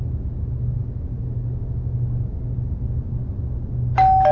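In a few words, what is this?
doorbell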